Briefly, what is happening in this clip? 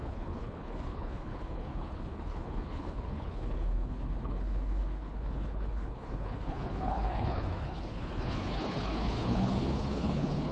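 City street traffic.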